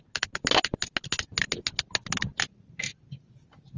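Plastic model-kit runners rattling and clicking against each other as they are handled: a quick run of sharp clicks for under three seconds, then one more click about three seconds in.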